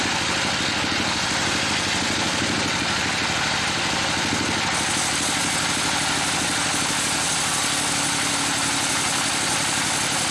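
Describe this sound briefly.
Band sawmill running and its blade cutting through a trembesi (rain tree) log: a loud, steady mechanical noise.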